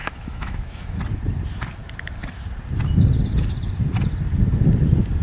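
Horse cantering on a sand arena: soft, irregular hoofbeats. A low rumble of wind on the microphone grows louder about halfway through.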